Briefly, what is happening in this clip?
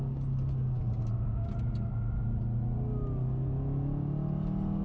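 2006 Subaru WRX's turbocharged four-cylinder engine under hard driving, its revs climbing and falling again and again with gear changes and corners.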